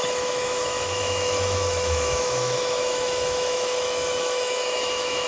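Fokoos Odin-5 F3 3D printer idling with a quiet, steady high whine, and a brief low drone of its motors about one and a half seconds in as the print head and bed move to the next levelling point.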